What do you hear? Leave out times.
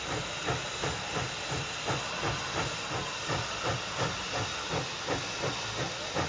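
Tweetsie Railroad No. 12, a 4-6-0 steam locomotive, working a passenger train at speed.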